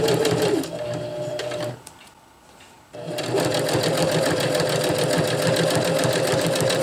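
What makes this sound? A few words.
sewing machine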